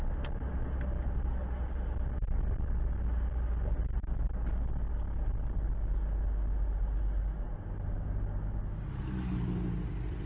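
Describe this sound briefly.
Steady road and engine rumble of a car on a wet highway, heard from inside the cabin, with a few short clicks.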